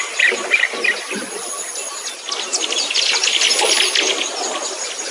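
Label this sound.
birds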